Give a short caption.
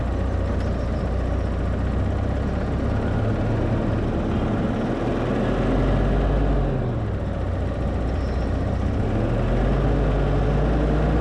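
Engine of a vehicle being driven, running steadily over road noise.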